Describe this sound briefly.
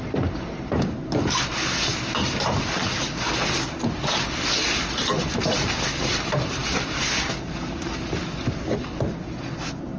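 Household handling sounds.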